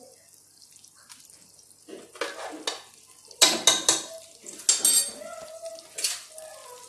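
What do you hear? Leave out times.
Steel spoon scraping and clinking against a kadhai of melted butter, in several short clusters of clicks with quieter gaps between.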